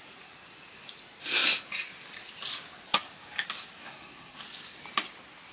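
Dishes and eating utensils handled during a meal: scattered light clicks and taps, with one short noisy burst about one and a half seconds in that is the loudest sound.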